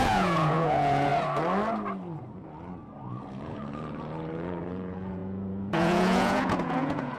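Drift cars sliding with tyres squealing and engines revving, the engine note rising and falling on and off the throttle. A second loud slide starts suddenly about five and a half seconds in, with sharp crackles, then fades away near the end.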